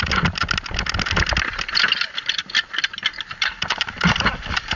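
A portable fire pump's engine running loudly, mixed with the rapid, irregular thumps and rattle of running footsteps and gear on a helmet-mounted camera.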